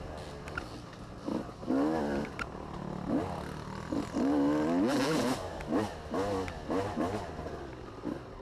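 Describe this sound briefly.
Dirt bike engine revving up and down repeatedly as the throttle is opened and closed on a wooded trail, heard from a helmet-mounted camera.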